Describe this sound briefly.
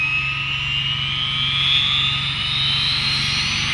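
A parked Chinook helicopter, rotors still, gives a steady turbine whine over a low hum.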